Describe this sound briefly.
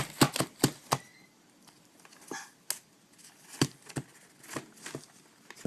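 Newspaper and paper towel crinkling and rustling under African grey parrot chicks as they shuffle about on it, in irregular clusters of crackles and light taps.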